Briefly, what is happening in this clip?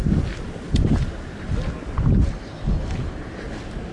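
Wind buffeting the camera microphone: a low, uneven rumble that swells and drops in gusts, with a few faint clicks.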